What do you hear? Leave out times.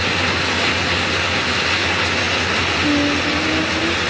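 Ballast hopper wagon rolling slowly along new track while crushed-stone ballast pours out of its bottom chute onto the rails, a steady rushing rattle over a low rumble.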